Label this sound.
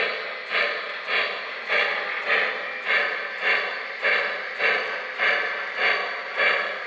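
model train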